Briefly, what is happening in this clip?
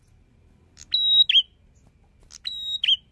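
A caged prenjak, a rufous-headed tailorbird, calling loudly.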